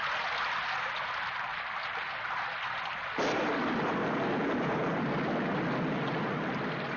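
Steady hiss of rain, then a sudden crack of thunder about three and a half seconds in that rolls into a loud low rumble and eases off near the end.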